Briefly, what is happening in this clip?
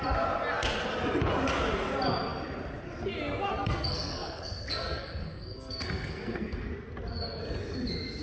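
Indoor volleyball play echoing in a gymnasium: players shouting and calling out.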